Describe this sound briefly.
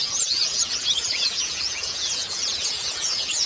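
A colony of white-eyes (pleci) twittering together: an unbroken chorus of many high, thin, overlapping chirps.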